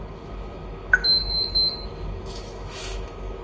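Video intercom touchscreen monitor giving a short key-press beep as OK is pressed. The system's buzzer then sounds three quick high-pitched beeps, signalling it has entered card-adding mode. Two brief soft rustles follow.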